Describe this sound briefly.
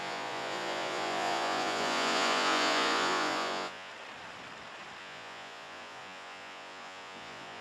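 Mercedes-Benz Unimog U 4023's four-cylinder diesel engine running as the truck crawls through snow over rocks, over a steady background rush.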